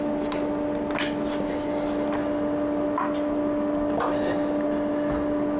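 A few faint plastic clicks and taps, spread a second or two apart, as a plastic trim cover is pushed and worked onto a ceiling TV mount's bracket over the bolt heads. A steady hum runs underneath.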